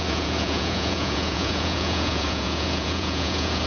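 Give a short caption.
Old lifted Chevrolet Suburban's engine idling steadily, a constant low hum.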